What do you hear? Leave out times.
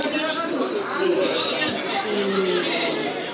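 Several voices chattering over one another.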